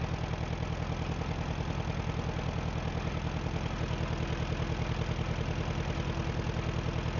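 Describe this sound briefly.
Case VAC tractor's four-cylinder gasoline engine idling steadily.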